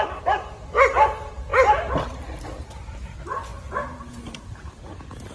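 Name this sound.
dog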